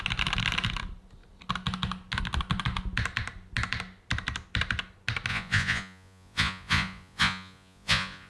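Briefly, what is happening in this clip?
HyperX Alloy MKW100 mechanical keyboard with red linear switches being typed on: a few single keystrokes.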